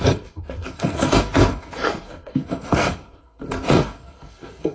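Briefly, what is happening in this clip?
Cardboard shipping box being cut open with a blade and handled: tape and cardboard scraping and rustling.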